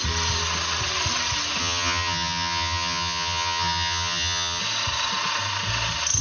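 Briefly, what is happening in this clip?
South Bend lathe turning a wheel hub in its 3-jaw chuck while the cutting tool cuts off the hub's flange.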